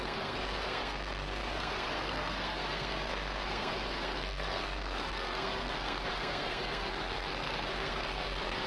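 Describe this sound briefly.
SMI WP450 wraparound carton packer running, a loud, steady mechanical din with a low rumble and a faint steady hum.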